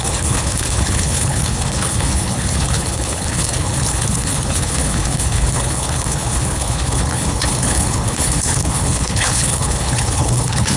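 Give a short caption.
Food frying in a pan on a camp stove: a steady low rush from the burner with faint sizzling, and a few sharp clicks of metal tongs against the pan.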